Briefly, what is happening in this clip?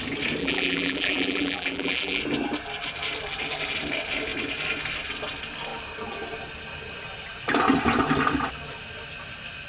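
Toilet flushing.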